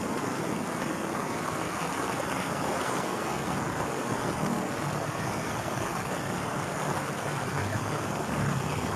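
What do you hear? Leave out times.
Street noise of vehicle engines running as traffic passes close by, over a steady hiss.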